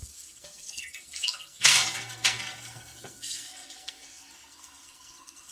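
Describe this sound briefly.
Water poured into a metal sheet pan on an oven rack to fill a water bath.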